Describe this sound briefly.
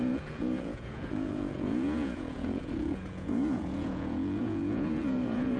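Dirt bike engines revving up and down again and again, the pitch rising and falling with the throttle.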